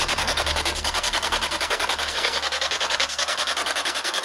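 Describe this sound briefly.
SB7 spirit box sweeping through radio frequencies: a continuous hiss of static, rapidly chopped by the scan.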